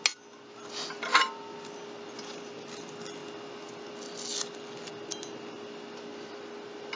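Metal depth ring being worked off and on the tube of a Pro Plugger lawn plugging tool. Two sharp clicks come near the start, then metal scrapes and clinks, with a few lighter ticks later on.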